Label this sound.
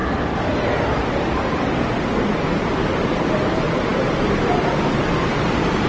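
noise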